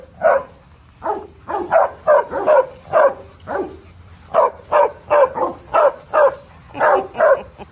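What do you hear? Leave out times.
A dog barking over and over in quick runs of several barks, broken by short pauses.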